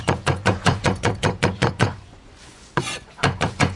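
Cleaver chopping red chillies on a wooden cutting board: quick, even knocks about six or seven a second, pausing for about a second midway before the chopping resumes.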